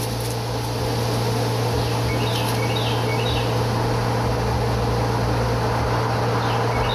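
Steady outdoor background: a constant low hum under a broad hiss, with a bird chirping in short runs of notes about two seconds in and again near the end.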